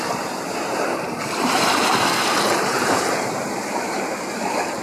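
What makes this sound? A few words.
wind and waves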